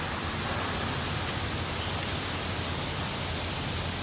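Steady, even hiss of outdoor background noise with no distinct sounds standing out.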